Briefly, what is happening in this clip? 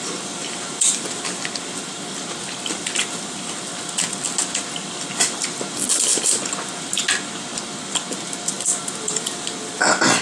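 Boiled crawfish being peeled by hand: shells cracking and snapping in scattered sharp clicks, with soft wet squishing of the meat.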